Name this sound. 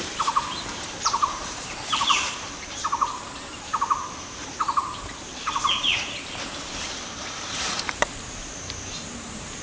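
bird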